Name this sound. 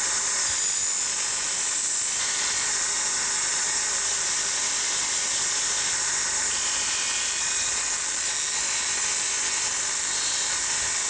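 power tool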